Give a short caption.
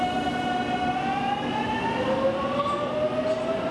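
JR Kyushu 813 series six-car electric train pulling away from the platform, its inverter and traction motors whining.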